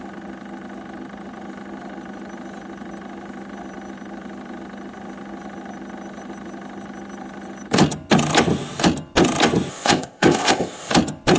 Sound effects > Objects / House appliances
canon pixma print test page
Recording of a Canon Pixma TS3720 all-in-one printer. To get this recording, the microphones were placed inside the edge of the printer. Then we set the printer off. Do not attempt this yourself without an expert assisting you, as I had a printers expert with me when setting this up.
Pixma, computer, printer, printing, Canon, nk-jet, technology, Canon-Pixma, work, ASMR, robot, nostalgia, ink-jet